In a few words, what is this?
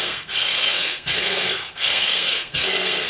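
hand pump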